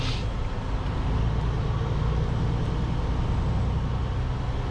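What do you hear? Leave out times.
Steady low rumble of a semi-truck's engine and tyres heard from inside the cab while it drives at highway speed.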